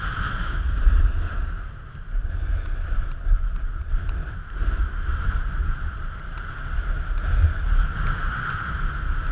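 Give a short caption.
Wind buffeting an action camera's microphone during a fast snowboard run, with the board sliding and scraping over packed snow.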